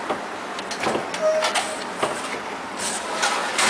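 Faber pull-out range hood being handled: a few light clicks and knocks, then near the end a short, loud sliding scrape as its glass visor is pulled out.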